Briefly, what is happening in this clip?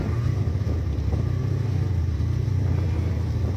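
Snowmobile engines running steadily at travelling speed, the engine note rising and falling now and then with the throttle.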